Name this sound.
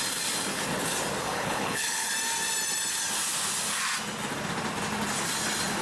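freight train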